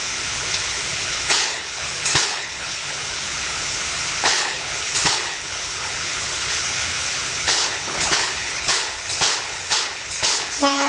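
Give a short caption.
Soviet LV-class steam locomotive LV-0522 hissing steam.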